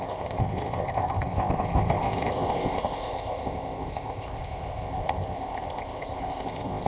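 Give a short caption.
Scuba breathing heard underwater.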